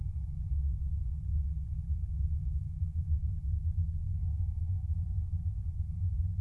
temporary sonic intrusion into into the cityscape. some new building surrounded by metallic fence. lowest drone recorded with LOM geophone.
Utenos apskritis, Lietuva, 6 February